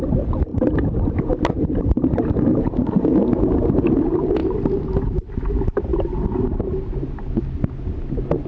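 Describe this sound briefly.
Underwater sound picked up by a camera held below the surface.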